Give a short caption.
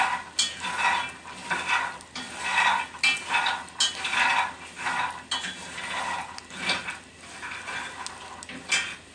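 Peanuts rattling and scraping in a pan as they are stirred while being roasted.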